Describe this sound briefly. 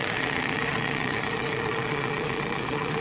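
Diesel engine of a Caterpillar 424B backhoe loader idling steadily.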